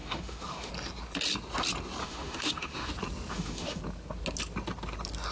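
Close-up eating sounds: chewing a mouthful of scrambled eggs, with a few light clicks and scrapes of plastic cutlery against a plastic food tray.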